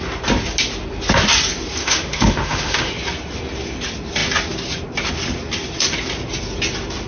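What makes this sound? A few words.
dishes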